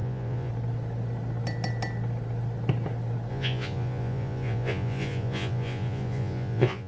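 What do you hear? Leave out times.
Kitchen clatter: mugs, dishes and utensils clinking and knocking now and then on the counter, over a steady low hum.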